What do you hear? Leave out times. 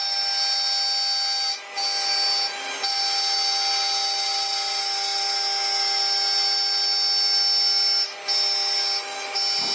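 CNC router with an 800 W spindle milling a circular groove in a wooden board: a steady high whine from the spindle over the noise of the cutter in the wood.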